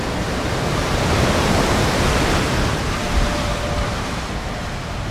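Ocean surf washing up a sandy beach: one wave rushes in, swelling to its loudest about one and a half seconds in, then easing off as the foam spreads.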